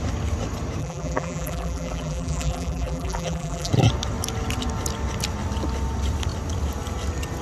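A single short grunt from a macaque about four seconds in, over a steady low rumble.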